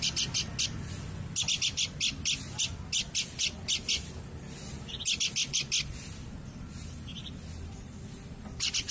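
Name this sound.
babbler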